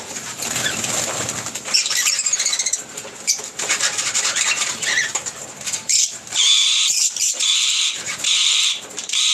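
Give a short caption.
Small parrots (lovebirds) flapping their wings as they fly in and land on a perch.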